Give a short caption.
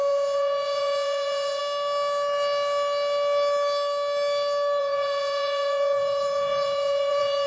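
HOR Siro-Drone outdoor warning siren sounding a steady tone.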